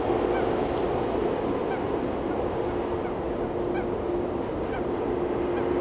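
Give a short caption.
Boeing 787 jet engines running as the airliner lands: a steady rumble with a humming tone that drops out and returns.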